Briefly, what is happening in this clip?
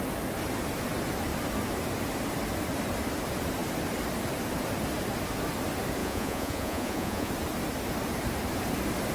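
Iguazu Falls: the steady, unbroken rush of many large cascades of water plunging into a gorge.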